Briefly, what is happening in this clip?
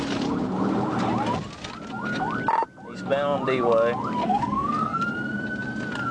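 Police car sirens during a slow-speed pursuit.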